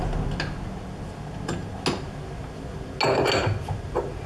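Scattered sharp metal clicks and taps from a wrench and tool adjusted on a stopped lathe's tool post while setting a cutoff tool square, with a quick cluster of louder ones about three seconds in.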